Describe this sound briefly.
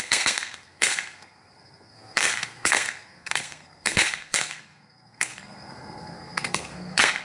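Small 'Cracker Barrel' ground firework crackling.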